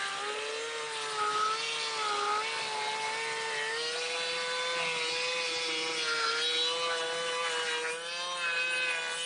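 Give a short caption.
Ridgid benchtop thickness planer running with a steady hum.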